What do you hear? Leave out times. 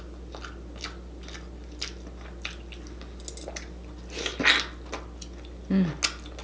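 Close-up eating sounds of rotisserie chicken being eaten with the fingers: chewing, lip smacking and short wet mouth clicks, coming irregularly with a few louder snaps, over a faint steady hum.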